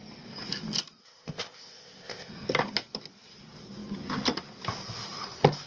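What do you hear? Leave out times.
Chisel scraping and prying at rotten plywood under fiberglass, with irregular sharp knocks and scrapes of steel on wood.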